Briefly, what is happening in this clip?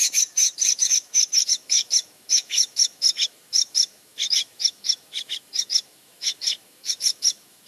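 Parrot nestlings begging in a tree-hollow nest as an adult parrot feeds them.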